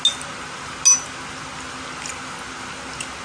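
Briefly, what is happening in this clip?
Metal fork clinking against a plate while picking up baked pasta.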